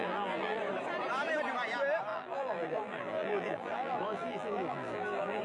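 A large crowd of spectators chattering and calling out at once: many overlapping voices making a steady hubbub, with no single voice standing out.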